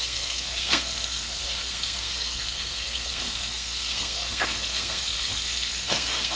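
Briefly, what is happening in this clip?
Breaded chicken shallow-frying in a skillet of hot oil, a steady sizzling hiss.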